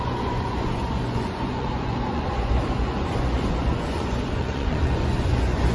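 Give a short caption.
Shanghai Metro Line 11 type 11A02 train's Times Electric VVVF traction inverter whining as the train pulls out of the station.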